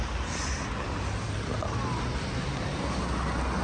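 Steady outdoor street noise with a low rumble of traffic, and a single sharp click a little under two seconds in.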